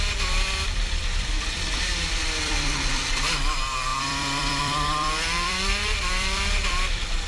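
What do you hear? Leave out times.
TM KZ10B 125 cc two-stroke shifter kart engine at racing speed, its pitch repeatedly rising under acceleration and dropping under braking through the corners.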